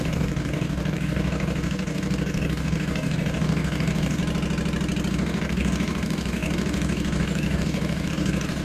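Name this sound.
motorcycle engine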